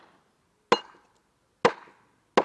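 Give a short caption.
A heavy knife chopping katla fish into pieces on a wooden chopping board: two light taps.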